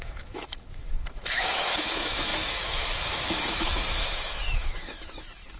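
Electric drill with a paddle mixer running in a bucket, mixing lime and cement into clay slip. It starts about one and a half seconds in with a few knocks before it, and its whine falls in pitch as it slows near the end.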